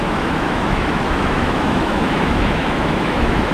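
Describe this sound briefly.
Wind buffeting the microphone over the wash of surf on a sandy beach.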